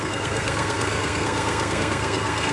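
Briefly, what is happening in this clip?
A tractor's diesel engine running steadily while the tractor is driven, heard close from the driver's seat.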